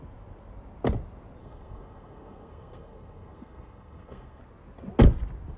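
A Tesla Model 3's doors being shut: one thump about a second in and a louder one near the end.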